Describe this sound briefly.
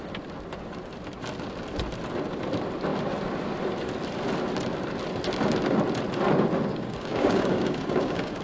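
Steady rain drumming on a car windshield, heard from inside the car.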